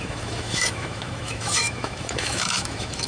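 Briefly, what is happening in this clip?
Moringa drumstick pods being scraped and cut on a boti, a fixed curved iron blade: a string of short crisp clicks and brief scrapes at an uneven pace.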